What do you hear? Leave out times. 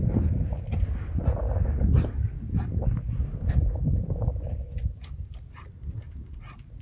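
Footsteps on a corduroy road of loose wooden logs across a bog, with scattered knocks as the logs shift underfoot, and wind buffeting the microphone in gusts.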